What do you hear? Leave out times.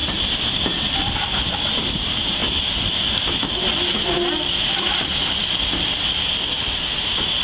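A train of coaches moving past on the adjacent track, its wheels clattering over the rail joints, over a steady hiss of steam from a standing steam locomotive.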